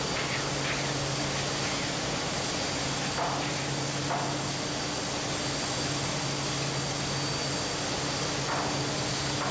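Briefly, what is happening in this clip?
Steady roar and low hum of steelworks plant machinery.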